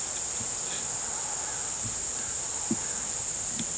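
Steady, high-pitched chorus of insects in a grassy meadow, unbroken throughout, with a couple of faint soft taps near the end.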